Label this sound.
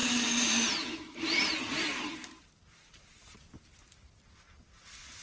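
electric tiller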